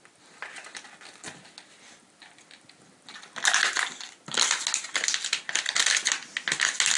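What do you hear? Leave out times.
A dog pawing and mouthing a crinkly plastic toy: crackling and crinkling in long, irregular bouts with short quiet gaps between.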